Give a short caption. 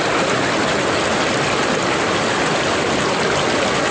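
River water rushing steadily through and around a plastic sluice box held in the current.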